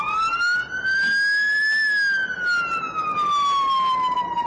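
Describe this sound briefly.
Ambulance siren wailing.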